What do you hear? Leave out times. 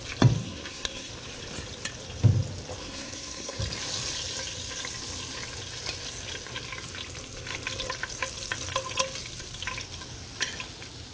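Floured fish pieces frying in hot oil in an enamelled cast-iron pot, with a steady sizzle.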